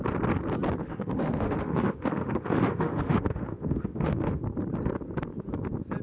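Wind buffeting the camera's microphone: a loud low rushing broken by many crackles.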